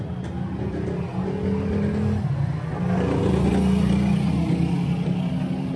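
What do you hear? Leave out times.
Street traffic: motorcycle and auto-rickshaw engines passing close, swelling and fading.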